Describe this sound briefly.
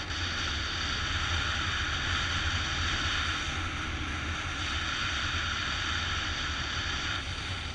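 Motorbike running at a steady cruising speed, with wind buffeting the microphone as it rides.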